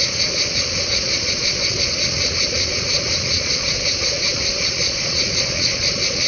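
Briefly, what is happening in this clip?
A steady chorus of insects shrilling, a dense high pulsing buzz.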